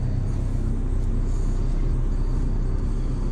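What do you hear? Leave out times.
Large poultry- or swine-house exhaust fans running with a steady low rumble and hum, with a faint steady high whine over it.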